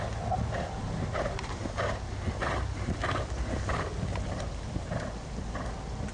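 Hoofbeats of a ridden horse on a sand arena: a steady run of soft knocking footfalls, loudest about halfway through as the horse passes close by.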